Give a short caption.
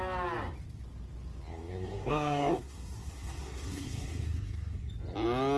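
Cattle mooing again and again, about fifteen calls one after another, some short and some drawn out and rising and falling in pitch, over a steady low background rumble.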